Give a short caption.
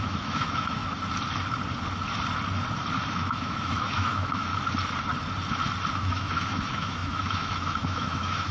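Water rushing and splashing around a dragon boat as its crew paddles, under a steady high hum, with a few louder surges of splashing and a couple of sharp knocks.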